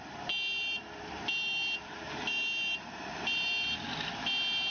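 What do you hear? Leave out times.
Combine harvester's diesel engine running steadily.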